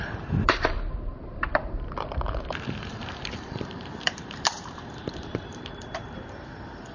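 Sharp clicks and cracks of an aluminium drinks can being handled and opened, the loudest a little before halfway through, over a steady outdoor background hiss.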